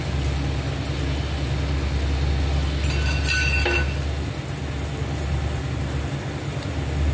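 Chicken soup boiling in an iron wok on a gas stove, a steady low rumble; about three and a half seconds in, a single ringing metal clink as the steel bowl that held the beaten egg is set down.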